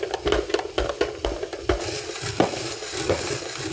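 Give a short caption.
Hand-cranked spiralizer cutting a zucchini.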